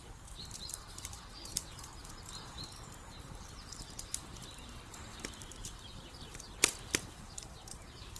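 Soft, scattered clicks and taps from tomato slices being laid over chopped peppers in a metal pan, with two sharper clicks about seven seconds in, over a low steady outdoor rumble.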